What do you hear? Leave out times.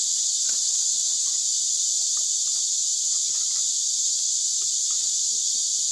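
Steady, high-pitched drone of an insect chorus, unbroken at an even level, with a few faint light ticks as bamboo strips are laid on the ground.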